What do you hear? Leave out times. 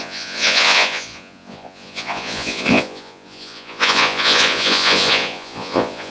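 Paper pages of a spiral-bound notebook being flipped and handled: irregular rustling.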